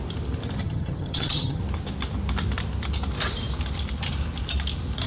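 Scattered small clicks and taps of a laptop's copper heat sink and fan assembly being wiggled loose from the motherboard, with one louder click about one and a half seconds in.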